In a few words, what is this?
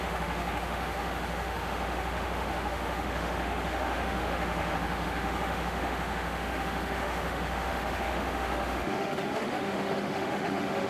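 rice thresher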